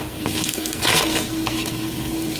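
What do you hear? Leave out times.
Thick, cloud-dough-textured slime being squeezed and pulled apart by hand, giving soft crackling, tearing sounds.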